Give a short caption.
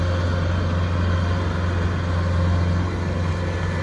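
Crawler-tracked rice combine harvester running steadily with a low drone, growing louder as it comes closer.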